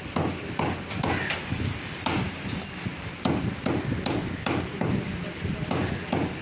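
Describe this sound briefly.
Butcher's cleaver chopping mutton into small pieces on a round wooden chopping block.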